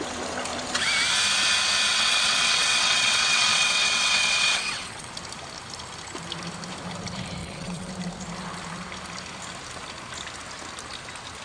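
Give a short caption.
Outboard motor idling as a bay boat eases in.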